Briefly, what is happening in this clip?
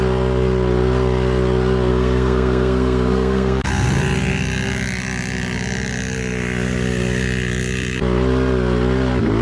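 ATV engine running hard under load while churning through deep mud.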